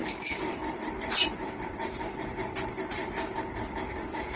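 Two sharp metallic clinks about a second apart: a metal wall-hook rail knocking against a ceramic-tiled wall as it is held in place and lined up.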